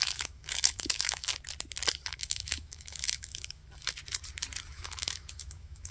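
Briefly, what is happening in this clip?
A chocolate bonbon's wrapper crinkling and tearing as it is unwrapped by hand, in many short irregular crackles.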